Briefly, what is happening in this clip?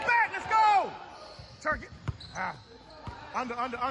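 A basketball being dribbled on a gym floor, with bursts of sneaker squeaks as players cut and stop, three loud flurries of them. Voices carry in the background, and the sounds echo in the large hall.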